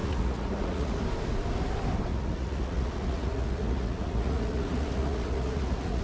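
Gale-force wind of about 38 knots buffeting the microphone: a loud, unbroken rush with a heavy low rumble.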